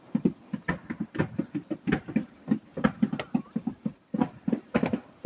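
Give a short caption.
Distant fireworks popping and crackling in a fast, irregular volley of sharp reports.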